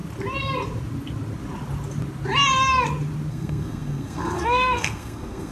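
Domestic cat meowing three times, the middle meow the loudest: the cat is asking for water.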